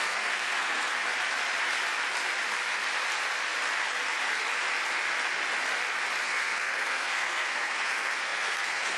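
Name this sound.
audience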